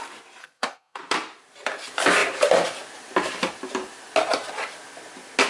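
White plastic access point housings being handled and set down against each other and a stainless steel table: a string of knocks and clatters, loudest about two and a half seconds in.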